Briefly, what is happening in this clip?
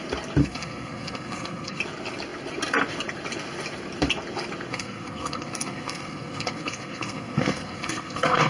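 Bread dough being divided and handled by hand on a worktop.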